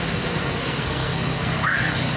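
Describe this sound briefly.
Birds calling in the open.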